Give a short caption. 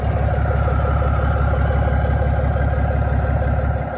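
Used 2015 Cummins ISX12 inline-six diesel engine running steadily at idle on a stand.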